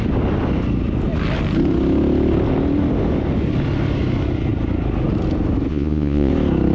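A vehicle engine running loudly, its pitch rising and falling as the revs change, over a steady rushing noise.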